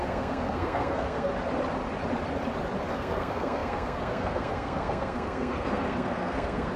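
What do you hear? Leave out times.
Steady rushing of flowing stream water, an even noise without breaks.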